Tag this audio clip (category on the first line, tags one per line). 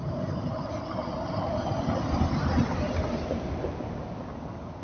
Sound effects > Vehicles
automobile
car
drive
driving
vehicle